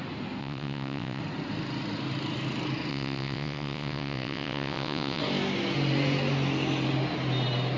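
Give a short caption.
Street traffic: car engines and tyres on a busy city avenue, growing louder.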